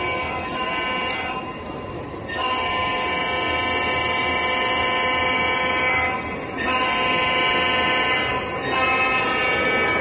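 Lionel O scale Santa Fe Alco diesel model locomotive's onboard sound system sounding its multi-note horn in a series of blasts, one long one about two and a half seconds in, over the steady rumble of the train running on the track.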